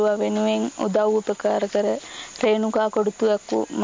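A woman talking, over a steady, high-pitched drone of insects that runs on without a break.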